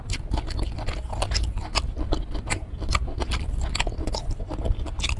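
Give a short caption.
Close-miked chewing and crunching of a mouthful of food eaten by hand, with many short, irregular crunches and wet clicks.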